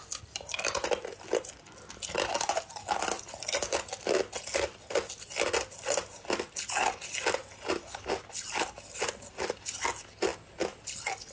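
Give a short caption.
Hard ice being bitten and crunched between the teeth.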